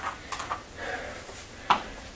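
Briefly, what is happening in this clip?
Light footsteps and shoe scuffs on a wooden floor as a person moves and squats, with a handful of short sharp taps scattered through.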